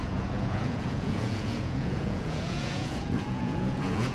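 Several enduro dirt bike engines revving up and down as the bikes ride through a muddy water hole, with mud and water splashing.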